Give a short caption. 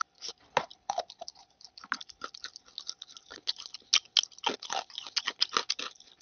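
A person crunching and chewing clay close to the microphone: many sharp, crisp bites and chews, broken by two brief gaps where the audio cuts between clips.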